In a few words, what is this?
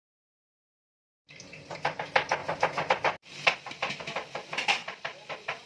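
frying oil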